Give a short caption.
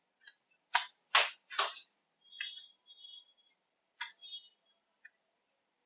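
Computer keyboard typing: irregular, scattered keystroke clicks.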